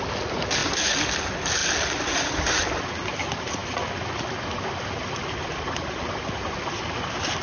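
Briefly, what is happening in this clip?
Shallow creek running and trickling over stones.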